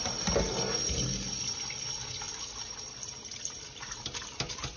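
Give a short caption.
Sparse light clicks and taps of wooden chopsticks against a steel saucepan and mesh strainer.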